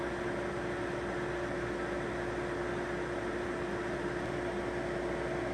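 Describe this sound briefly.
Laser marking machine running as it etches a sheet-metal car part: a steady fan-like whir with one constant humming tone, unchanging throughout.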